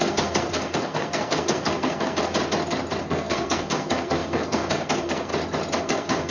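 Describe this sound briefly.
CNY E900 computerised embroidery machine stitching a design, a fast, even rapid ticking of needle strokes with no stalls or breaks. It runs smoothly on a test run after repair.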